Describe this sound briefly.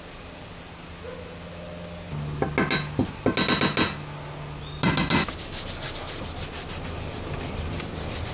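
Bench grinder running a fibre polishing wheel, with a brass clock bezel ring pressed against it for buffing.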